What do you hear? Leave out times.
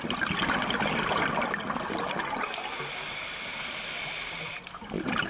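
Scuba diver breathing through a regulator underwater.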